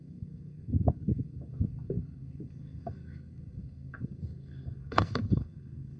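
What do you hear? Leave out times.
Irregular knocks and thumps on a kayak hull from struggling to land a large fish by hand, over a steady low hum.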